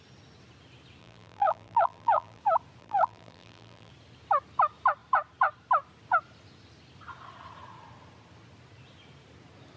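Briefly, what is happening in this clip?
Turkey yelping: loud, close, short yelps, first in ones and twos.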